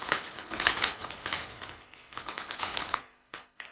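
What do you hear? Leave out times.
Crisp cassava chips pouring from a plastic bag into a plastic canister: a dense crackling rustle of chips clattering together and the bag crinkling.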